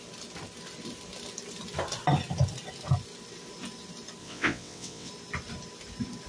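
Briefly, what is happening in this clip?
Cookware being handled in a home kitchen: a few light knocks and clinks.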